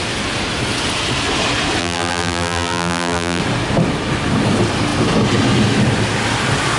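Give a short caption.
Steady hiss of heavy rain on a flooded street, with traffic driving through standing water.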